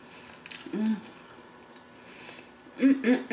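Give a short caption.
A woman chewing food with faint wet mouth clicks.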